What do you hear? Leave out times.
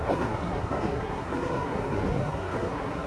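Chichibu Railway electric train running along the track, heard from inside the car just behind the driver's cab: a steady rumble of wheels on rails with a steady whine and occasional clicks.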